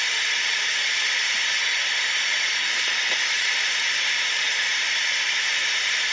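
Steady hiss of a gas-fired forge burner, running evenly without change.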